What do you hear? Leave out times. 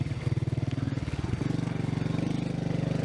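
Motorcycle engine running steadily under the rider, mixed with wind rushing over the microphone.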